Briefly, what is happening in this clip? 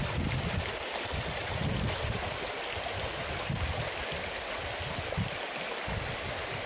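Shallow stream running over a stony bed: a steady rushing and babbling of water.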